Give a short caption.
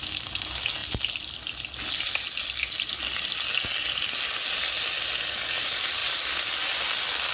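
Raw potato chunks sizzling as they fry in hot mustard oil in a kadai, with a few light knocks as pieces go in.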